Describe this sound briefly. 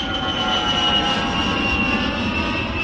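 Jet airliner flying past: a steady roar with a high engine whine that slowly falls in pitch.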